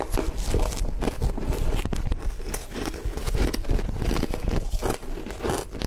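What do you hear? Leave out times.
Crushed ice being bitten and chewed, close-miked: a dense, irregular run of sharp crunches and crackles, with a metal spoon scooping through the bowl of ice.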